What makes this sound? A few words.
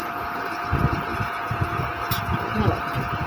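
room hum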